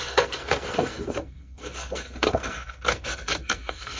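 A sheet of patterned designer paper rustling and crackling as it is handled and flexed: a run of irregular short crackles with a brief lull about one and a half seconds in.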